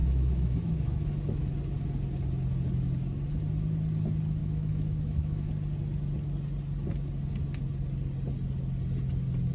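Car engine running steadily, heard from inside the cabin: a low, even hum with rumble beneath it. A few faint ticks come in the second half.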